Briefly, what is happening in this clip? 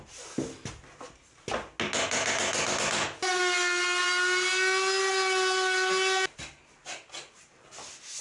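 A run of carpentry tool sounds.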